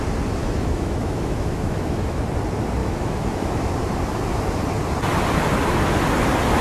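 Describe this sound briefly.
Heavy surf from a hurricane swell breaking and rushing as whitewater, a steady wash of noise.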